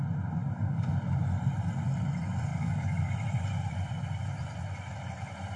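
A car driving, heard from inside the cabin: a steady low rumble of engine and road noise that slowly fades near the end.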